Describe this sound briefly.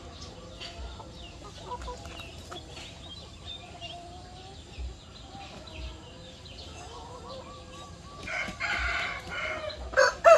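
Roosters crowing.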